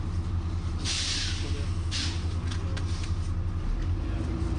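Volvo B9TL double-decker bus idling with a short, loud "pshhh" of air from its air system about a second in and a weaker one a second later. The hiss is normal on these buses, but on this one it recurs every few seconds instead of every couple of minutes. The engine note deepens near the end.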